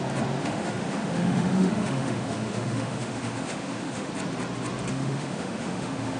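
A very fine 0.05 pen scratching faintly on paper in quick short strokes, several a second, drawing fine fur hairs.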